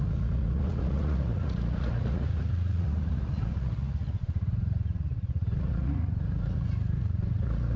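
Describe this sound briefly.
Motor scooter engine running at low speed on a bumpy dirt lane, with rattles and clatter from the rough ride.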